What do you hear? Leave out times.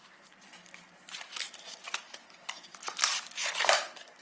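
Cardboard packaging and paper being handled: rustling, scraping and clicking of card as the box's flaps and inner tray are opened and the box is tipped.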